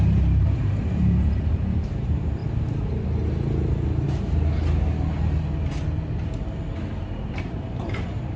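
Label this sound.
dog washing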